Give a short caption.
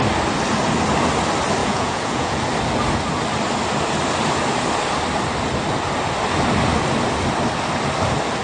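Calm sea washing gently in small waves, a steady rush that swells a little louder now and then.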